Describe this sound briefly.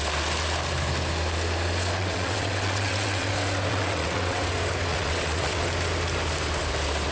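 Prinoth AHWI Raptor 800 640-horsepower tracked forestry mulcher working under load: a steady deep engine drone with the mulching head grinding through brush and wood, and a thin high whine that slowly rises and falls in pitch.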